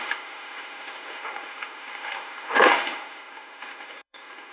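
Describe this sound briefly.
Hailstones falling and striking near the doorbell camera: a faint steady patter.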